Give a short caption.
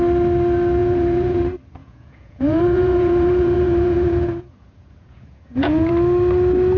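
A person making toy-engine noises with the voice.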